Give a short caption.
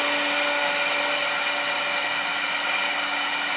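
Large milling machine running steadily: an even mechanical hum with several held whining tones over a hiss. A faint extra tone comes and goes a few times.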